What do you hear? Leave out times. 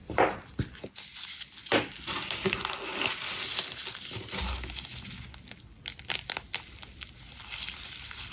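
Gloved hands crushing and squeezing broken pieces of a frozen ice cream bar: crackling and squishing.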